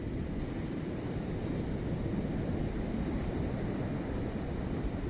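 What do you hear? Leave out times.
Ocean surf breaking and washing onto the beach as a steady low rumble, with wind noise on the microphone.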